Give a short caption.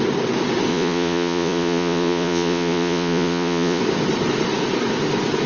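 Steady low-pitched background noise at an even level throughout, with no distinct calls or sudden sounds standing out.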